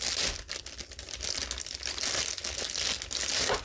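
Thin clear plastic bag crinkling and rustling as it is pulled off a handheld meter, with a sharper crackle about half a second in and another near the end.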